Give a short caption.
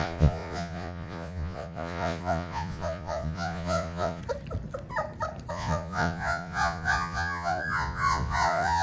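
A litter of young Rhodesian Ridgeback puppies whimpering and whining together, many high wavering cries overlapping, with rapid lapping ticks from puppies drinking at a bowl of milk.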